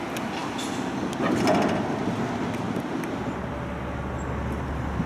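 Steady rush of wind and water aboard a river cruise boat under way, with its engine running; a low engine drone grows stronger about three seconds in.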